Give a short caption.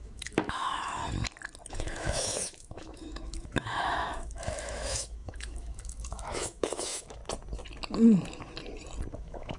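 Close-miked eating sounds from a lavalier mic: wet chewing and squishing of chickpea curry and rice eaten by hand, with crunchy bites of raw onion. Swallows of water come first.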